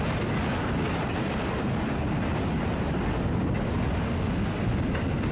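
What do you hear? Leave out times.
Freight train cars rolling steadily past, their wheels clacking over the rail joints.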